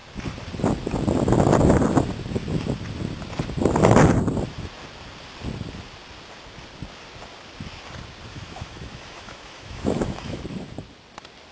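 Wind buffeting the camera microphone in three rushing gusts, a long one near the start, a sharper one about three and a half seconds in and a smaller one near the end, over a steady low rush of outdoor air.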